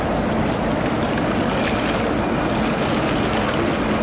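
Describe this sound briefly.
Steady hum of ship engines under a continuous rush of water, with wind on the microphone.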